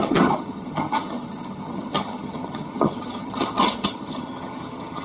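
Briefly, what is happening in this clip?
Soft knocks and rustles of a cat brushing and bumping against cardboard boxes.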